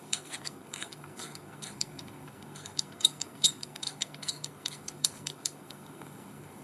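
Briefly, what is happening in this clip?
Quick, light clicks and ticks of small hard parts being handled: a clip-on phone camera lens and its clip turned and fitted in gloved hands. They come in irregular clusters.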